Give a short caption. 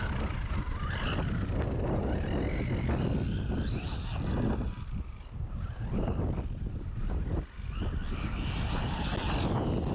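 Traxxas Maxx V2 RC monster truck running on 4S, its electric motor and gears whining up and down in pitch as it speeds up and slows, several times over. Heavy wind noise on the microphone rumbles underneath throughout.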